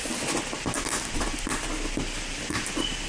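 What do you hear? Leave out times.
Fingernails picking and scratching at packing tape on a cardboard box.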